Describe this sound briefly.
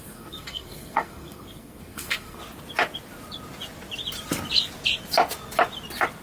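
Kitchen knife chopping mushrooms on a wooden cutting board.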